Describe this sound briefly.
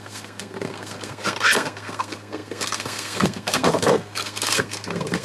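Cardboard retail packaging being handled.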